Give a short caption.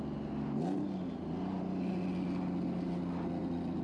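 Subaru's turbocharged flat-four engine heard from inside the cabin, revs climbing and falling back again and again while held under about 4,500 rpm during break-in of a new engine. Several short breaks in the pitch come between the climbs.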